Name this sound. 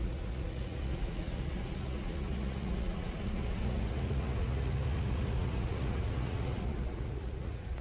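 truck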